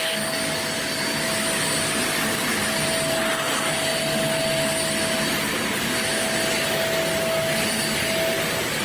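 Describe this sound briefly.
Corded two-in-one stick vacuum cleaner running with a steady high whine over a rush of air.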